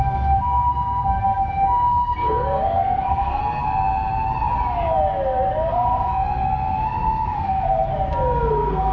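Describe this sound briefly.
Emergency vehicle siren sounding a steady two-note hi-lo pattern, the pitch pattern of a Japanese ambulance siren.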